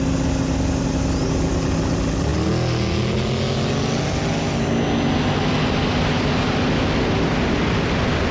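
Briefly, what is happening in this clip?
Twin-turbocharged V8 drag cars launching at full throttle, the engine pitch climbing and dropping back at each gear shift.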